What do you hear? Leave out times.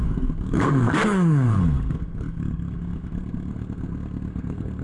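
Kawasaki Z1000 inline-four idling and blipped by hand, revving sharply and falling back, in three clips with short cuts between them. The first is through the stock silencers.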